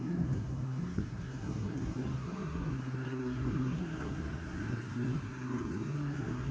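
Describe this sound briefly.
A motor engine runs steadily with a low, slightly wavering hum, with a few light knocks in between.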